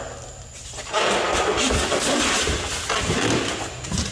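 Styrofoam packing and the cardboard box being handled and shifted, a dense scraping, rustling noise with small knocks that starts about a second in and eases off near the end.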